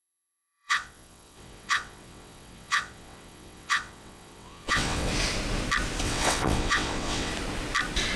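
Wall clock ticking, one sharp tick each second, after about a second of dead silence. A faint room hum comes in about halfway through.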